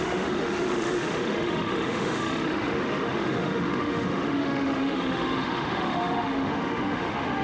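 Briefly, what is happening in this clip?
Seoul Subway Line 5 electric train pulling out of the station: wheels running on the rails, with the traction motors whining and gliding in pitch as it gathers speed.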